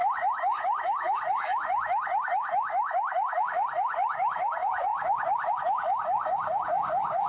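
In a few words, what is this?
siren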